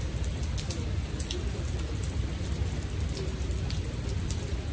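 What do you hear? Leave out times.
Steady rain falling onto flooded hard courts and standing water, with scattered sharp ticks of single drops landing close by over a low steady rumble.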